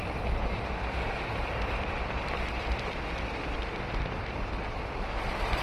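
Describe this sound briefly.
Steady road noise inside a moving car's cabin: tyres on the road surface, wind rushing past, and a low engine rumble.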